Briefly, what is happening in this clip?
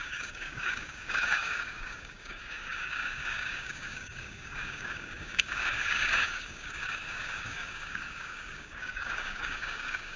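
Skis sliding and scraping over packed snow, with wind rushing over an action camera.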